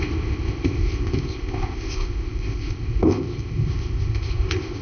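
A small hand knife clicking and scraping against ceramic tiles as grout is pressed into the joint between wall and floor tiles: a few sharp clicks, the loudest about three seconds in. A steady low hum runs underneath.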